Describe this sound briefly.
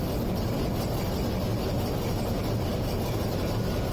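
Loud, steady engine-room machinery noise at the cylinder units of a running MAN B&W ME-type two-stroke marine diesel main engine, an even din with a faint steady hum through it.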